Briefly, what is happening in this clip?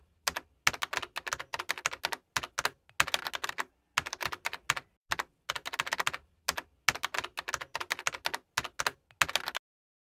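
Keys typed on a computer keyboard, sharp clicks in quick irregular runs.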